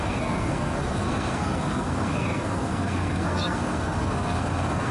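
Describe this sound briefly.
A bird repeatedly calling in short arched chirps over a steady low rumble of wind and distant jet engines from an Airbus A320 on its takeoff roll.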